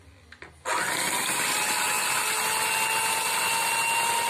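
Electric hand mixer switched on about a second in, then running steadily with a constant whine as its beaters whip egg whites.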